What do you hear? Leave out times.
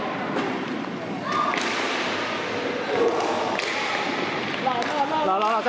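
Inline hockey play on a wooden floor: sharp knocks and thuds of sticks, puck and skates hitting the floor and boards at irregular intervals, under voices calling out across the hall.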